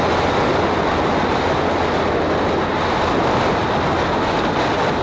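Motorcycle riding at a steady speed: wind rushing over the on-bike camera microphone, with the engine and road noise underneath as an even, unchanging rush.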